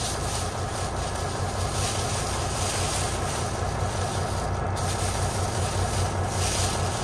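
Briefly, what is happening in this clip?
Thin plastic seat cover crinkling and rustling in repeated handfuls as it is pulled off a new truck seat, over the steady low hum of the truck's engine idling.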